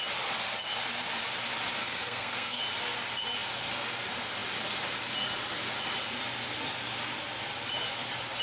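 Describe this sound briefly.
Unique Art clockwork tinplate toy steam train running on its track: a steady whirring rattle from the wound spring motor and the wheels on the tin rails.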